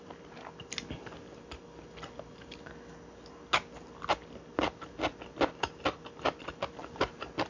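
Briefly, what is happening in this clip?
Close-miked eating of stir-fried instant noodles: chewing with many small wet mouth clicks, and a few longer, louder slurping bursts.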